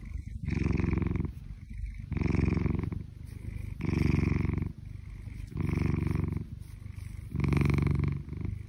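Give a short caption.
Blue British Shorthair cat purring while being stroked.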